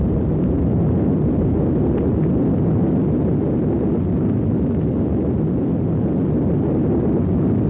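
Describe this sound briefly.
Long, steady deep rumble of an atomic bomb detonation.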